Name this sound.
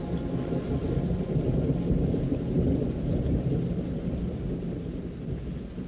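thunderstorm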